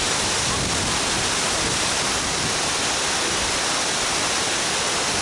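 Cusárare Waterfall's falling water making a steady, even rush.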